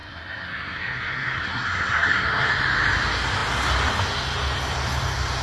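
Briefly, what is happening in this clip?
A car approaching along the street.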